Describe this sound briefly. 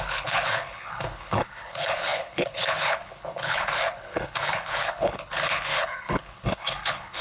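Kitchen knife slicing an onion on a plastic cutting board.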